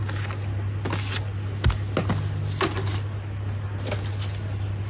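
Paper frames being handled and set down on a pile of papers: soft rustling with two sharp taps about two seconds in, over a steady low hum.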